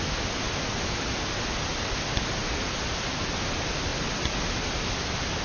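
Steady hiss of recording noise with no other sound in it, broken only by two faint clicks about two and four seconds in.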